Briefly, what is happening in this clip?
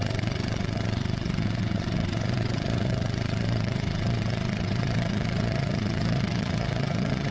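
Engine of a small towing vehicle running steadily at travelling speed while it pulls a chain-link fence drag, weighted with cinder blocks, over a dirt and gravel road.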